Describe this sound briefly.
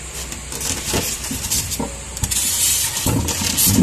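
Steady low hum from an egg incubator.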